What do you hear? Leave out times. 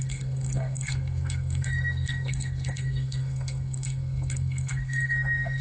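A cat eating wet food from a plate: quick, small chewing and licking clicks.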